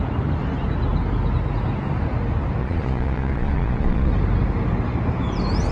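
Steady hum of city traffic heard from high above the street, with a low rumble underneath. A brief high squeak comes near the end.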